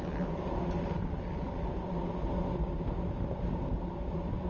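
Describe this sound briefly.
Wind rumble over an action camera's microphone on a road bike moving at about 50 km/h, mixed with road noise.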